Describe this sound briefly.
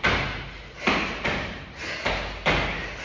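Feet striking the floor over and over during an exercise.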